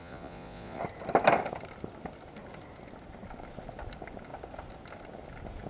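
Aluminium mess tin on a lit titanium alcohol stove, its contents simmering faintly with scattered small crackling ticks. A short louder noise stands out about one and a half seconds in.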